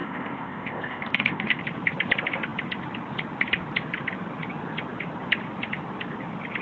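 Gold-spotted pond frogs giving short, faint 'jjok' calls, a quick irregular series of sharp chirps starting about a second in and thinning out toward the end, over a steady background hiss.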